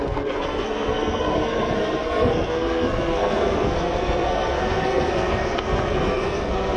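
Super73 R electric bike riding along a concrete-slab path: the hub motor gives a steady whine over the rumble of tyres and wind on the microphone.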